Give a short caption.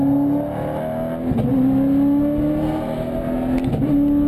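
A track car's engine heard from inside its caged cabin: idling steadily with a brief blip of the throttle, some revving as it moves off.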